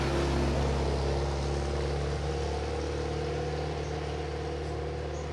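Race car engine running at steady, low revs, its level easing down slightly.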